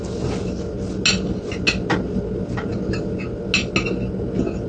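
A fork clinking against a plate while cutting an egg-and-cheese omelette on toast: a few sharp, separate clinks, the loudest about a second in and again near four seconds.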